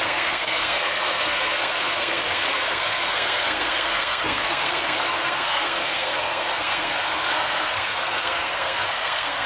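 Vegetables and chicken sizzling and simmering in a hot frying pan with a little water and oil: a steady, even hiss.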